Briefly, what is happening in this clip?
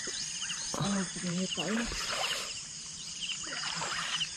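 Outdoor pond ambience: a steady high-pitched insect drone with short snatches of voices.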